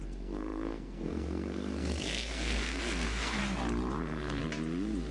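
Off-road motorcycle engine revving hard, its pitch rising and falling again and again as the rider works the throttle through the gears.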